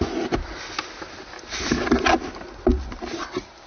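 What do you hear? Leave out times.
Plastic fuse box cover under a VW Golf Mk7 dashboard being unclipped and taken off by hand: a run of clicks and knocks from plastic trim.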